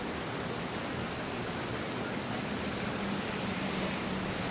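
Waterfront ambience of steady wind and water noise, with a boat engine's low, steady hum coming in about two seconds in.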